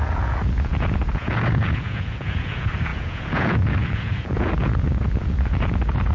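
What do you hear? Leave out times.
Gunfire and shell explosions.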